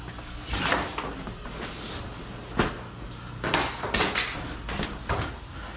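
Irregular sharp knocks and clatters, about eight of them, over the steady low hum of a running high-pressure sewer jetter.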